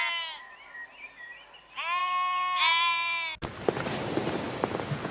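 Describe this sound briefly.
Scottish Blackface sheep bleating.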